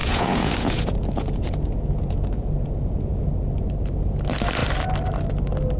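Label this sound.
plastic bag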